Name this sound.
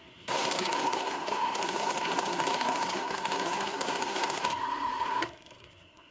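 banknote counter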